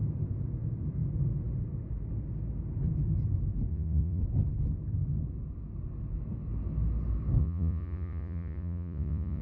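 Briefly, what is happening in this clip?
Steady low rumble of a car's engine and tyres while driving, heard from inside the cabin.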